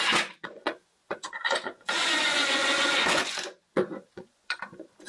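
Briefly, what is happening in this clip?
Cordless drill driving long wood screws through a wooden leg into a pine bed frame.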